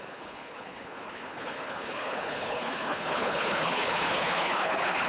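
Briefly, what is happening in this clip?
A vehicle passing by.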